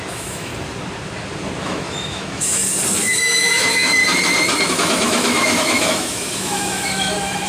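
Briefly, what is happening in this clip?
Long freight train of covered goods wagons rolling past on the next track, steel wheels running over the rails.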